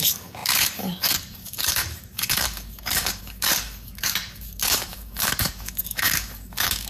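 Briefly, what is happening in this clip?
Seasoning dispensed from a spice container over cut potatoes in a cast iron pot.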